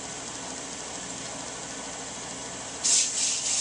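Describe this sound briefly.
Delta Industrial vertical belt sander switched on and running.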